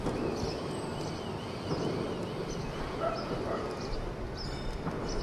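SYM Wolf 125's single-cylinder four-stroke engine idling steadily on its stand. Faint, high, repeated animal-like calls sound over it during the first couple of seconds.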